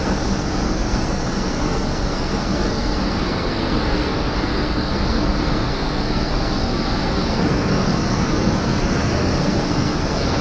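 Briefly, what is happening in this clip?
Steady industrial machinery noise of a factory floor: an even rushing hiss with a low hum under it.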